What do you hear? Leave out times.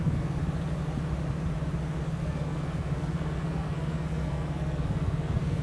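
Steady low mechanical drone, like an engine running.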